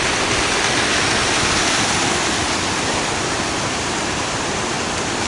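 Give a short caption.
A steady, even rushing noise.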